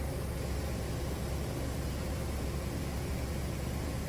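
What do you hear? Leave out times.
Cabin noise of an Ecureuil H125 (AS350 B3) single-turbine helicopter in flight: the main rotor and Arriel 2B turboshaft give a loud, steady drone.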